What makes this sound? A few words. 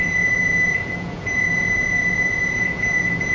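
microwave beeper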